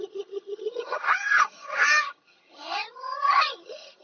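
Girls' laughter and squeals played backwards, sounding garbled. It opens with a quick stuttering run of pulses, then comes a series of sliding, high-pitched squeals, the loudest about three and a half seconds in.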